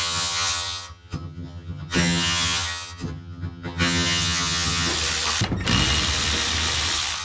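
Handheld power tool running in four runs of one to two seconds each, with short pauses between them.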